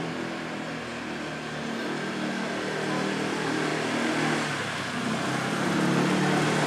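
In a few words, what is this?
car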